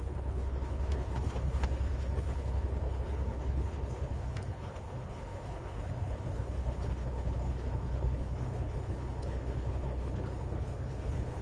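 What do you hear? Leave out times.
Semi truck's engine and road noise heard from inside the cab.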